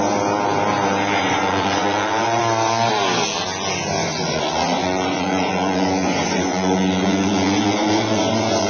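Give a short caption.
Speedway motorcycles racing on a dirt track, their single-cylinder engines held at high revs.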